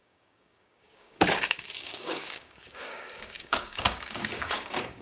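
Car key fob on a metal carabiner key ring being picked up, clinking and jangling. It starts sharply about a second in, followed by several more separate clinks and knocks as the keys are handled.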